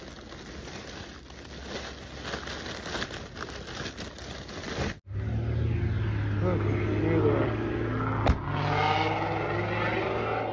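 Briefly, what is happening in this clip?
Foil balloons crinkling and rustling against a phone, heard as dense irregular crackling.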